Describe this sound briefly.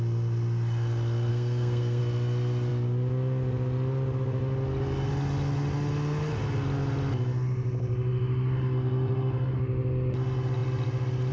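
Arctic Cat M8 mountain snowmobile's 800 two-stroke twin running under load while towing a tube.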